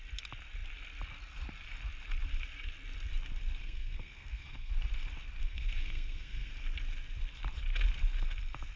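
Orange Five full-suspension mountain bike riding fast down a loose rocky gravel trail: tyres crunching over stones, chain and frame rattling with scattered sharp clicks, and wind rumbling on the chest-mounted camera's microphone.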